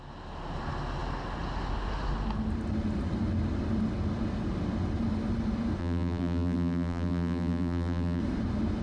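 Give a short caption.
Car driving at highway speed, a steady drone of road and engine noise heard from inside the vehicle.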